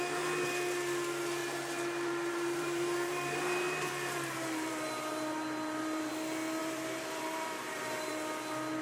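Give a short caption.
Hoover PowerMax upright vacuum cleaner running with a steady motor whine while vacuuming up pieces of rotted acorn.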